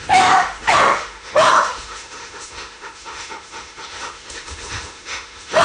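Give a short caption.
A young pit bull puppy barks at a bigger dog to get him to play. The sharp single barks come in bunches of two to five.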